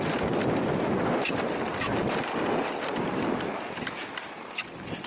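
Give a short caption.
Haibike Xduro Nduro electric mountain bike riding fast down a dirt trail.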